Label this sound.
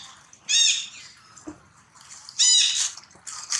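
animal call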